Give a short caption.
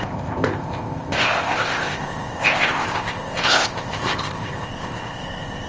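Metal shovel scraping and digging through hot ash and charcoal in a brick oven, in about four separate strokes.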